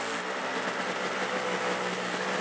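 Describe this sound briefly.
A Toro CCR 2450 snowblower's 5 hp R-Tek two-stroke engine, running on 50:1 premix, runs steadily just after a cold start with the choke on. Its speed hunts a little now and then, as a cold engine left unused for a year does.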